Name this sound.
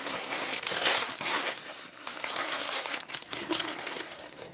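packing paper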